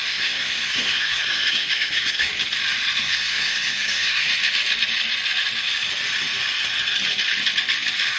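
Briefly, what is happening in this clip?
Motorized toy train running around a plastic oval track: the steady whir of its small motor and gears.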